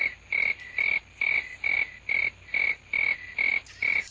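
A frog-like croak repeated evenly, about two and a half calls a second, every call alike, stopping abruptly about four seconds in.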